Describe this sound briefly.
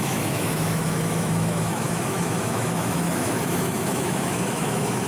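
Steady engine hum and road noise of a vehicle driving through city traffic.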